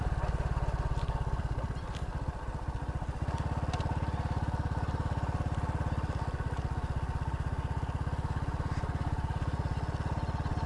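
Small motor scooter engine running at low speed, a steady low putter. Its note deepens a little about three seconds in.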